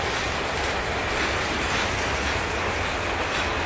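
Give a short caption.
Central Manitoba Railway manifest freight's covered grain hopper cars rolling past, wheels clattering on the rails in a steady rumble.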